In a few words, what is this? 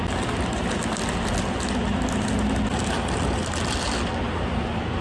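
plastic bag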